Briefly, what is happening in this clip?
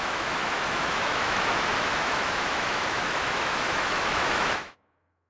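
Ocean surf ambience: an even rushing wash of wave noise that swells slowly.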